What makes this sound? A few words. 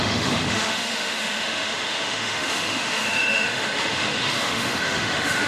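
freight train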